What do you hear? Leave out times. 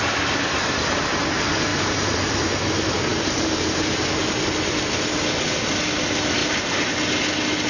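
Freight train autorack cars rolling past close by: steel wheels rumbling and clattering over the rails, with a steady squealing tone from the wheels.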